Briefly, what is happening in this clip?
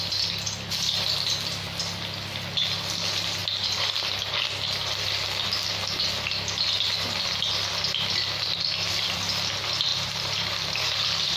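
Spring-onion and gram-flour kofte deep-frying in hot oil: a steady sizzle of bubbling oil.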